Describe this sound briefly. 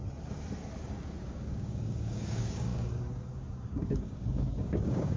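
Car driving on a wet road, heard from inside the cabin as a steady low rumble.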